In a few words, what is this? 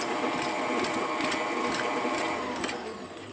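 stand mixer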